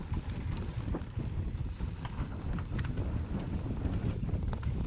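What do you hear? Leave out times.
Wind buffeting the microphone while a Canyon Neuron full-suspension mountain bike rides downhill, with tyres rumbling over dirt and rock and the bike rattling and clicking over bumps.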